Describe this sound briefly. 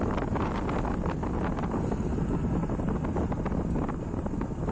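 Wind buffeting the microphone on a moving two-wheeler, over the steady low rumble of its engine.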